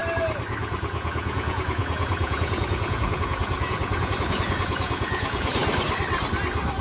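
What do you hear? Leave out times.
Motorcycle or scooter being ridden along a street.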